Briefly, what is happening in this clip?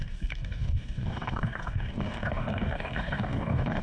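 Underwater sound heard through a swimmer's camera: water rushing and gurgling, broken by many short clicks and knocks.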